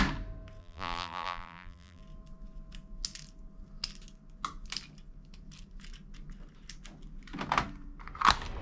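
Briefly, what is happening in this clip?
Plastic toy guns being handled and rummaged through in a box.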